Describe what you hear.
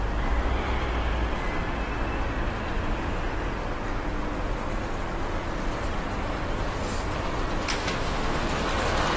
Soundscapes > Urban
AMBTown Quiet street between apartments with a few pedestrians, in the morning, Karlskrona, Sweden
Recorded 08:33 07/05/25 Not that much activity in this street. A few pedestrians pass, in the beginning a bicyclist. A light breeze is heard in the first two minutes. The only car sounds are distant or occasional cars turning on a nearby street, also a garbage truck There’s also some common birds like crows and seagulls. Zoom H5 recorder, track length cut otherwise unedited.
Ambience, Background, Birds, Breeze, Car, Crow, Dove, Field-Recording, Garbage, Karlskrona, Morning, Pedestrians, Quiet, Seagull, Street, Sweden, Town, Truck, Urban, Walking